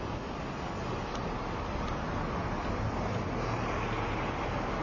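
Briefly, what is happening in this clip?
Wind rushing over the microphone of a camera on a moving bicycle, over the steady noise of city road traffic.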